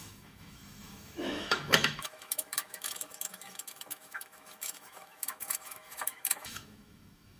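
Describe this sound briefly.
A 19 mm axle nut on a scooter wheel being tightened with a long-handled wrench.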